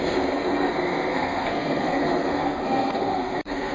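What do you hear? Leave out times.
Redcat Gen8 RC crawler truck driving on dirt.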